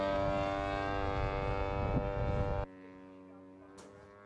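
Small propeller-driven target drone's engine buzzing as it flies, a steady pitched drone over wind rumble. About three seconds in it drops abruptly to a quieter, steadier buzz, with one sharp click about a second later.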